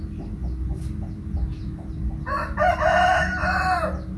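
A rooster crowing once, a single call of just under two seconds starting past the middle, heard over a faint steady hum and soft chirps repeating several times a second.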